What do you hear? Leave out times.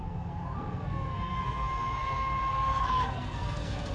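Pro Boat Sonicwake V2 RC boat's brushless motor whining as the boat runs across the water.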